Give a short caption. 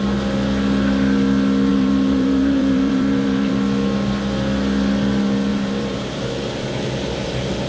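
Syil X7 CNC mill cutting a 1/2-13 internal thread in 1018 steel with a half-inch four-flute Harvey Tool thread mill, flood coolant spraying.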